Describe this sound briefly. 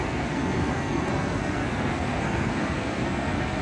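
Sakuma Dam's spillway discharge: water released through the open gates rushing down the concrete chute and churning in the basin below, a steady, unbroken rush of water.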